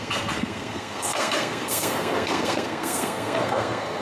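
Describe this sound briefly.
Isumi Railway diesel railcar running past, a rushing rumble of engine and wheels with a few sharp clicks over rail joints.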